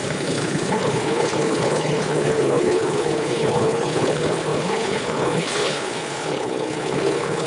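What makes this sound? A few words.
motorcycle engine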